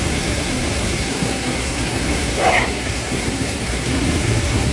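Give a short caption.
Steady rushing outdoor background noise at a riverbank.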